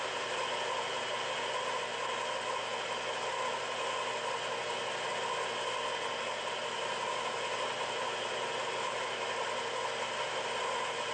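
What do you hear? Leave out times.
Chinese mini lathe running steadily during a turning cut on a stepped bushing, its motor and gear train giving a constant mechanical hum and whine.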